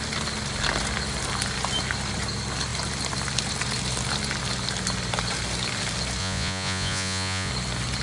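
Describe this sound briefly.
An engine running steadily with a low drone and scattered small knocks and rattles.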